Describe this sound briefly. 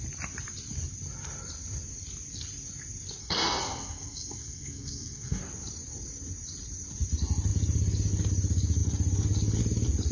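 Steady high-pitched insect buzzing.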